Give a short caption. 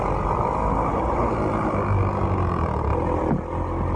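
Small engine of a racing minibike running hard close to the microphone, its pitch rising and falling again and again as the throttle opens and eases around the track.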